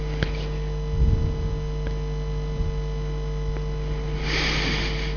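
Steady electrical mains hum on the sound system, with a few faint clicks and a short breath noise at the headset microphone about four and a half seconds in.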